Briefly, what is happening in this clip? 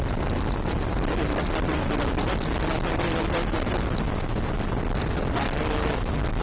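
Loud, steady wind noise on the microphone of a motorcycle riding at speed, with the bike's engine and road noise underneath.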